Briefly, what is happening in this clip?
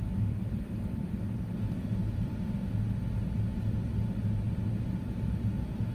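Airbus A380 cabin noise during the climb: a steady low rumble of engines and rushing air.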